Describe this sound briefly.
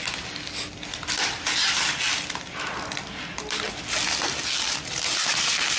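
Plastic stretch wrap and foam packing sheet crinkling and tearing as they are cut with scissors and pulled off a new scooter, in irregular rustling bursts.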